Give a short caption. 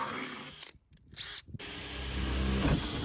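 DeWalt XR cordless drill boring a hole through the van's sheet-steel roof, run in four bursts with short pauses between.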